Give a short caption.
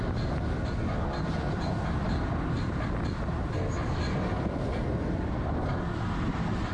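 Powerboat running at speed over the open sea.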